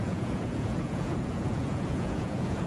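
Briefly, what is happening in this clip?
Trümmelbach Falls pouring through a narrow rock gorge.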